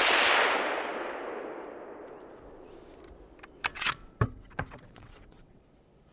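A single shot from a .308 Winchester hunting rifle: a sharp crack followed by an echo rolling away over about three seconds. About three and a half seconds in come a few sharp metallic clicks and clinks.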